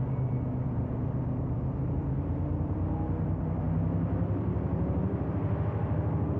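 EMD SW1200 switcher locomotive's V12 567-series diesel engine running with a fast, even beat as the locomotive moves. Its pitch rises slightly in the second half.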